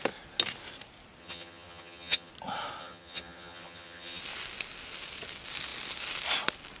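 Veal kebabs and vegetables sizzling in a wire grill basket over wood coals, with scattered light clicks and crackles. A louder high hiss of sizzling swells about three and a half seconds in and fades shortly before the end.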